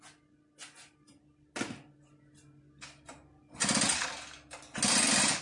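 Two pulls on the recoil starter of an Echo PB-8010 backpack blower's two-stroke engine, choked, each under a second long with the engine cranking over in a fast rattle; it does not start. A sharp knock comes about one and a half seconds in.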